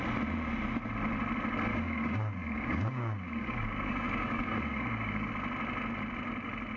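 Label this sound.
race car engine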